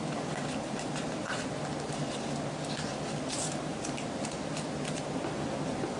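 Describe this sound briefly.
Scissors snipping through a printed paper card.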